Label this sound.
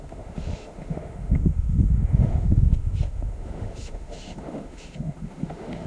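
wind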